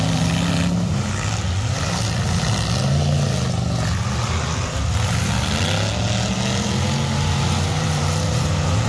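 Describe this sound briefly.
Several demolition-derby pickup truck engines running and revving at once, their pitches rising and falling as the trucks accelerate and back off, with a few knocks along the way.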